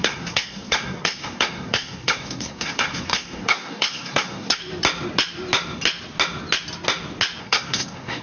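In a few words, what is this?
hammer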